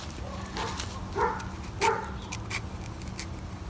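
A dog barking faintly, three short barks about half a second apart, over light scattered clicks and rustling.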